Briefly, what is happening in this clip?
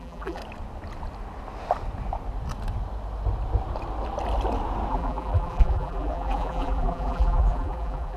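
Water sloshing and splashing around a landing net as a freshly caught brown trout is netted and handled at the surface, with a few light knocks.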